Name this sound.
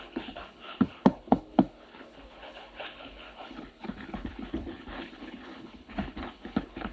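fork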